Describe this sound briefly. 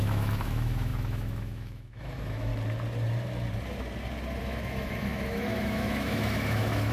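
A 1974 Peugeot 304 Coupé S's four-cylinder engine running steadily at idle.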